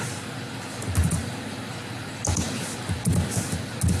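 Keystrokes on a computer keyboard, typed in a few short clusters about a second apart.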